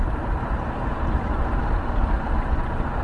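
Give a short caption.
Steady road and wind noise of a car cruising at open-road speed, heard from inside the cabin: an even rumble of tyres, wind and engine with no changes.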